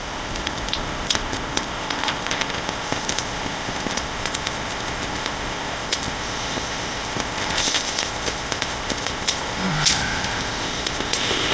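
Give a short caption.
Wood campfire crackling, with sharp pops at irregular intervals.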